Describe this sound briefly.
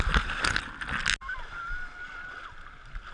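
Small sea waves washing and sloshing right at the microphone.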